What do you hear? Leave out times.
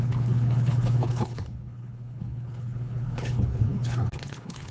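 Kitchen sounds of instant noodles being prepared: packaging crinkling and pot and utensil clatter and scraping, over a steady low hum that stops and returns.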